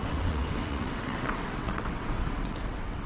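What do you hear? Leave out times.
Street traffic.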